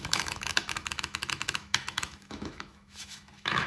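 A deck of oracle cards being riffle-shuffled: a rapid run of card-edge clicks for about two seconds, then a second, shorter and louder flurry near the end.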